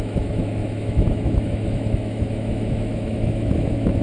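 Honda GL1500 Goldwing's flat-six engine running at a steady cruise, heard with a ragged wind rumble on the microphone while riding. A steady low hum lies under the rumble.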